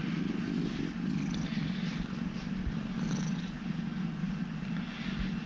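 Grey tabby domestic cat purring steadily, close up, while being stroked.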